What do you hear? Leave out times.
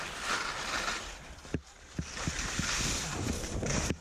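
Wind rushing over a helmet-mounted GoPro's microphone during a ski descent, mixed with skis scraping and hissing over snow. The noise swells and dips irregularly through the run.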